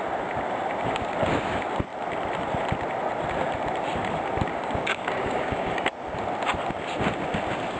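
Flood-swollen stream rushing over a broad gravel and cobble bed, a steady rush of water, with a few short knocks now and then.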